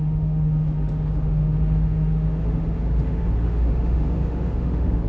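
1-ton refrigerated box truck driving on a road: steady low engine and road rumble, with a low hum that fades about halfway through.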